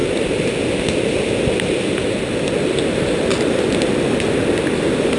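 Rushing, swollen creek: a steady wash of fast whitewater, with a few faint clicks and snaps of footsteps through dead branches.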